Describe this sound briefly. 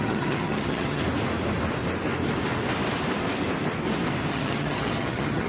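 Diesel freight train approaching with a rising locomotive engine hum.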